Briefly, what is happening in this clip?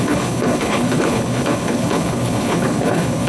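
Small screwdriver turning a screw out of a mini PC's motherboard: a few sharp clicks.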